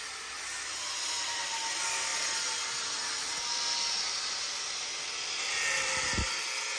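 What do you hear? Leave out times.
Angle grinder grinding the steel armour hull of a tank, its pitch wavering as the disc bites under load.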